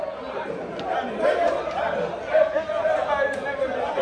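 Chatter: several men talking over one another in a room.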